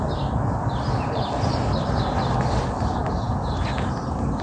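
Birds chirping faintly in short scattered calls over a steady low background rumble.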